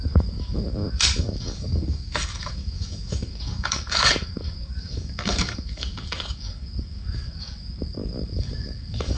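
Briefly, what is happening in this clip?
Hands handling a plastic earbud charging case and its cardboard box and plastic tray: scattered sharp plastic clicks and snaps over soft rustling.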